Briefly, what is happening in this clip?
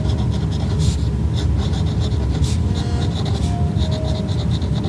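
Pen writing cursive on paper: a run of short scratching strokes as the letters are formed, over a low steady hum.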